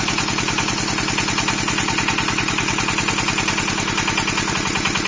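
Water-cooled single-cylinder diesel engine of a Zubr 10 hp walk-behind tractor running steadily, an even rapid knock at about ten beats a second. It cuts off suddenly near the end.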